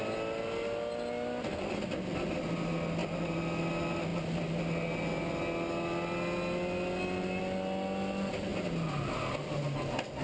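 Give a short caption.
Race car engine heard from inside the cabin during a track lap, its pitch rising and falling repeatedly with the throttle.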